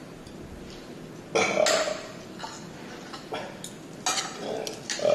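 Metal spoon and fork clinking and scraping against a dinner plate: several separate strikes, the loudest pair about a second in, some leaving a short ring.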